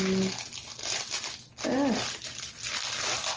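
Thin plastic packaging crinkling and rustling as hands pick and pull at a small sealed plastic bag, trying to get it open. A short murmured voice sound comes about one and a half seconds in.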